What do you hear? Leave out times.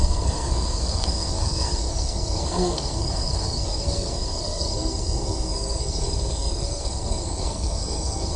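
Insects chirring in a steady high drone.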